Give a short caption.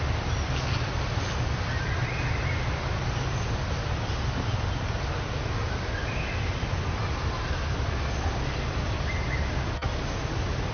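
Outdoor ambience.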